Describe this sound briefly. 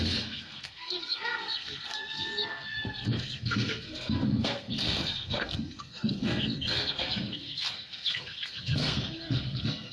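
Young chickens peeping and clucking, with many short high calls throughout, along with a few dull thumps and rustles.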